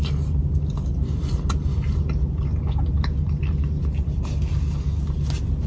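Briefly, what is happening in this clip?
A person biting into and chewing a sandwich close to the microphone, with many small wet clicks, over a steady low hum.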